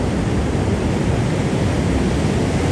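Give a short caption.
Surf breaking and washing up a sandy beach, a steady rush of waves.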